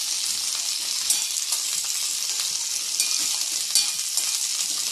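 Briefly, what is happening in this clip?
Green chillies sizzling in a little hot oil in a pan, stirred with a steel spoon that clicks and scrapes against the pan now and then. The sizzle grows a little louder as it goes.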